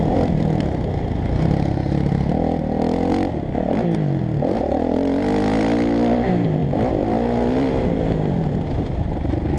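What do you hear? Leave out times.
Motocross bike's engine being ridden hard on a dirt track, heard close from a camera mounted on the bike: the pitch climbs and drops again and again as the throttle is opened and closed and the gears are changed.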